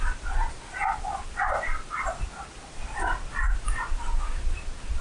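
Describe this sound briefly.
Whiteboard eraser wiped back and forth across a whiteboard, giving a rapid, irregular string of short squeaks, with a few low bumps from the board.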